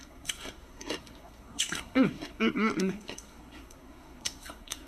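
Close-up chewing of a mouthful of cucumber, with wet mouth clicks and smacks throughout. Just past the middle comes a short run of hummed "mm" sounds.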